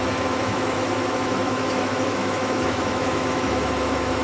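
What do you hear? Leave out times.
Steady whir and hum of an electric cooktop's cooling fan as it heats a pan of mustard oil that is not yet sizzling.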